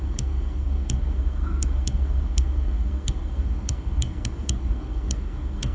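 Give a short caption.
Microswitch button on an opened computer mouse's circuit board clicking under a fingertip, more than a dozen sharp clicks at uneven intervals.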